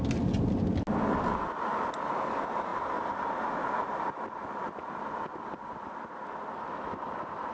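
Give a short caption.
Strong gusty wind rumbling against a car driving through a storm's inflow jet, with scattered light ticks.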